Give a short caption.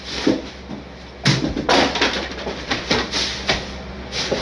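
A person landing on a bed and scrambling across it, with bedding rustling and several sudden thumps.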